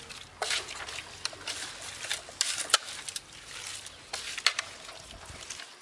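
Hand mixing raw small fish with turmeric powder and salt in a steel pot: wet squelching with irregular sharp clicks as the fish knock against the metal.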